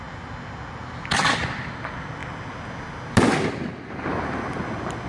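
A 1.5-inch canister firework shell fired from a mortar tube. The lift charge goes off with a sharp report about a second in, and about two seconds later the shell bursts overhead with a louder bang.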